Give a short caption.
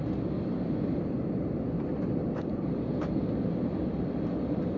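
Steady cabin noise inside an Airbus A321 airliner descending on approach with its flaps out: an even rush of engine and airflow noise with a faint steady hum.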